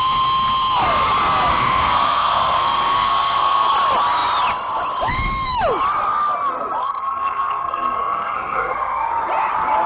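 A crowd screaming and cheering, with many high, long-held screams over the din. It eases slightly about four and a half seconds in, with one voice whooping up and down just after, then swells again near the end.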